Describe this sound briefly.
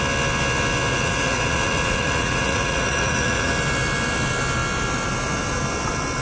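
Steady electrical hum with several fixed high tones over a faint hiss, from an ultrasonic bath and probe setup running with a small circulation pump.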